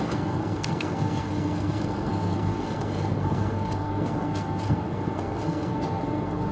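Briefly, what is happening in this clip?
Steady machine hum with a constant high tone and scattered sharp clicks, typical of bakery equipment running.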